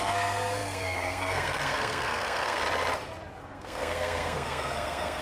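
Electric vibrating sander's motor run with its sanding base removed, as a test of whether the motor turns. It runs for about three seconds, stops, and starts again about a second later.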